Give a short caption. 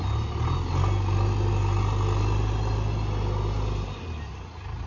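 JCB 3DX backhoe loader's diesel engine running under load while the front bucket pushes soil, with a strong low hum. The engine note rises and falls several times as the load changes.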